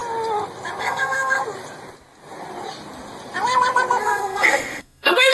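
Domestic cat meowing in three long, drawn-out calls. The last starts about five seconds in and is the loudest.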